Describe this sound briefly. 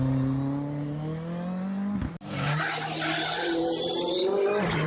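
Ford Fiesta R5 rally car's turbocharged four-cylinder engine pulling hard, its pitch rising steadily.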